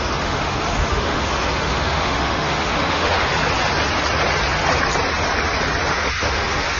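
Shallow stream running over stones: a steady rush of flowing water, fading out at the very end.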